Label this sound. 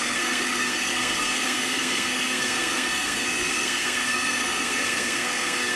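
blender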